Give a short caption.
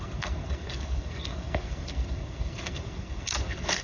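Gerbera roots and clinging soil crackling and snapping as the clump is pulled apart by hand: scattered sharp clicks.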